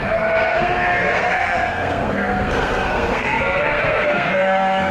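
A barnful of sheep and lambs bleating, many overlapping calls with no let-up: the flock clamouring at chore time.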